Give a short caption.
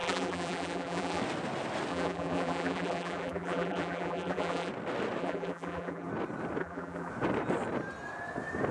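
Steady rushing noise of jet airliner engines across the airfield, mixed with wind buffeting the microphone.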